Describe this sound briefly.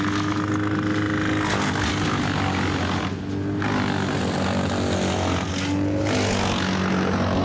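Tow-behind wood chipper running loud as dead branches are fed in and chipped, the engine note shifting and dipping as the wood goes through.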